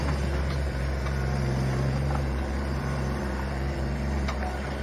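Bobcat 463 compact skid steer's diesel engine running steadily, with a few faint clicks.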